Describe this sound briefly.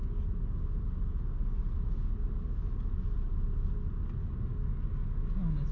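Steady low rumble of a car idling, heard from inside the cabin.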